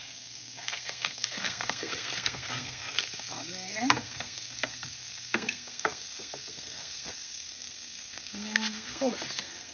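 Hot nonstick skillet sizzling steadily with melted cheese fat, with a few light clicks and knocks of handling.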